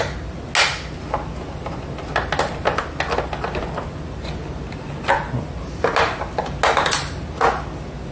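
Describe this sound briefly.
Irregular sharp clicks, taps and knocks of a screwdriver and hard plastic parts as a Roomba 614 robot vacuum is taken apart, screws being backed out of its plastic underside and pieces handled.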